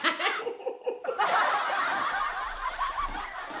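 Laughter: short bursts of laughing at first, then from about a second in a dense, steady swell of laughing that fades slowly toward the end.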